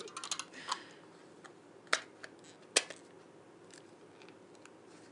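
Light plastic clicks and rattles from a hand-held plastic neck-exerciser shell being twisted and pushed back together over its spring: a quick run of small clicks in the first second, two sharper clicks about two and three seconds in, then a few faint ticks.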